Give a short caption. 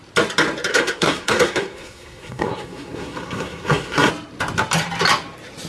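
Screwdriver working the motherboard screws in a steel PC case: irregular metallic clicks and clinks as screws are turned out and handled.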